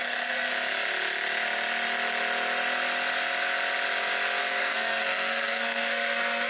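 One-coil, one-magnet pulse DC motor running at high speed, a steady electrical whine with several fixed tones over a hiss. It grows slightly louder as the coil pulse duration is turned up.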